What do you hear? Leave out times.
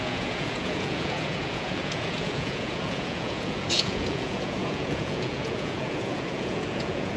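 Steady background hubbub of a busy exhibition hall.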